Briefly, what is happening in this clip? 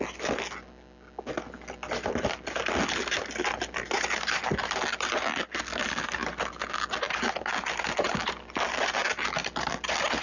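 Latex 260 modelling balloons squeaking, rubbing and crinkling in the hands as they are twisted and knotted.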